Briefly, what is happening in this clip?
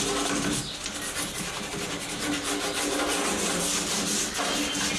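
Sandpaper rubbed by hand over the sealed wooden side of a cabinet in short, uneven back-and-forth strokes, sanding down the dried sealer coat.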